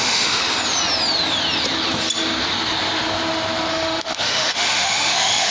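Handheld electric drill boring holes through a metal ceiling T-suspension profile. The motor's whine rises and falls in pitch as the trigger is worked, with a couple of brief drops in speed.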